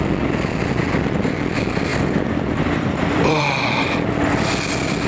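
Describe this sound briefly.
Wind buffeting the microphone of a phone carried on a moving bicycle: a steady rumble.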